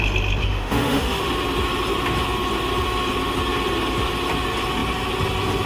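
Tow truck's engine running steadily, with a faint steady whine. The sound shifts abruptly about a second in.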